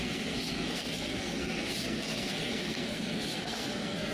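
A steady low rumble in the background, with faint soft crackles from hands working dry, crumbly fish-bait powder in a plastic bowl.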